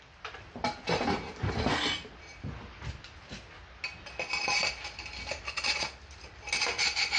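Scraping, rubbing and light clinking as the spare parts of an electric melting furnace, a ribbed metal heating coil and its white insulated chamber sleeve, are handled and fitted together. The noises come in irregular bunches, with a quick run of clicks near the end.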